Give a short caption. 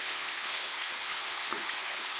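Small handling sounds as a rubber tire plug is coated with rubber cement.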